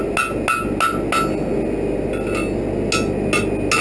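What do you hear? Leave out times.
Blacksmith's hammer striking iron on a steel anvil, forging a bar into a fire poker.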